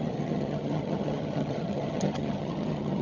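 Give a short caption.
Aquatus Prime touchless car wash spraying foam and water over the car, heard from inside the cabin.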